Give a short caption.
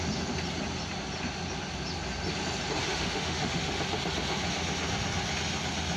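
Diesel engines of several hydraulic excavators and dump trucks running together in a dense, steady drone.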